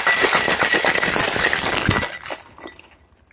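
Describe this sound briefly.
Ice clinking into a steel shaker tin.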